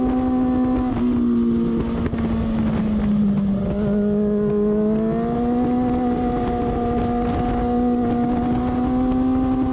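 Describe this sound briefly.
Sport motorcycle engine running hard on track, heard from the tail of the bike over wind rush. Its pitch rises and dips through the corners.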